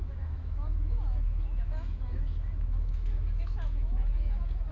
cologne, stadtgarten, kinderspielplatz, platz 1
stereofeldaufnahmen im mai 08 - morgens
project: klang raum garten/ sound in public spaces - in & outdoor nearfield recordings